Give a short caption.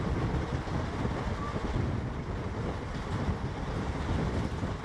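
Steady rumble of a passenger express train running on the rails, heard from aboard a coach.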